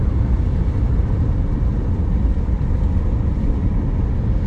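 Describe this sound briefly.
A car driving at a steady speed: a constant low rumble of engine, tyre and road noise.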